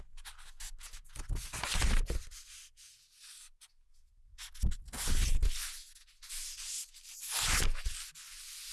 Sound effects > Objects / House appliances
FLIPPING BOOK PAGES
Little recording of me flipping through some book pages.
book, pages, paper, read